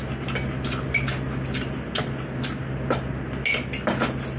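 Cutlery clicking and clinking against dishes while eating, in scattered light taps with one sharper clink about three and a half seconds in, over a low steady hum.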